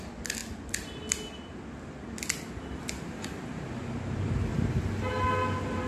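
Crisp cracks and crunches of fried pani puri shells, a handful of sharp ones in the first three seconds or so. Near the end a low rumble builds and a steady horn-like tone sounds in the background.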